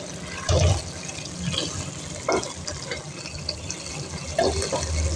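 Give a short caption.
A spoon stirring and scraping beef masala against a steel pot as it fries in oil, with a low sizzle underneath and irregular scrapes and knocks from the spoon. This is the bhuna stage, the meat being fried until the oil separates.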